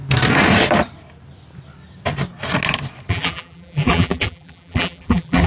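Close handling noises from hookup wire and a small relay being worked by hand: a rustle lasting about a second, then a string of short scrapes and rubs as the wires are bent onto the relay's terminals.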